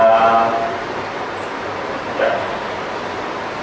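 A voice holding a drawn-out hesitation sound, like a long 'uhh', for nearly a second at the start, with a second short vocal sound about two and a half seconds in, over steady room hiss.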